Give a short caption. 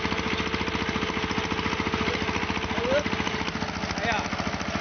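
Yanmar walking tractor's single-cylinder diesel engine running steadily while driving, with a constant whine over the engine note.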